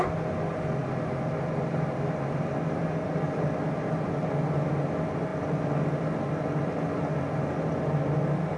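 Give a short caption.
Metal lathe running, turning a small aluminium part held in a square collet: a steady motor-and-spindle hum with a constant whine.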